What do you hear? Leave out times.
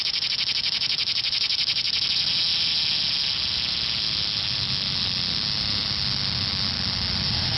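Cicadas singing in chorus.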